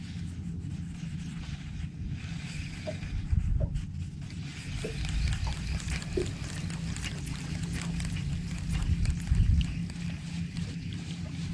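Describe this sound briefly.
Wind rumbling on the microphone, steady and low.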